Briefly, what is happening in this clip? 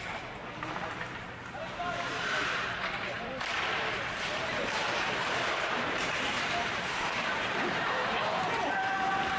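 Ice hockey play in an indoor rink: steady noise of skating and play on the ice.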